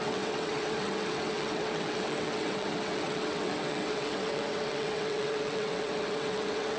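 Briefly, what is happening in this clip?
HDPE pipe extrusion line machinery running.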